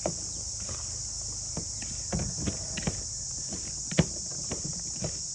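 Steady high-pitched drone of insects, with scattered light clicks and taps from wooden chopsticks against a plastic bowl as a salad is tossed; the sharpest taps come about four seconds in and near the end.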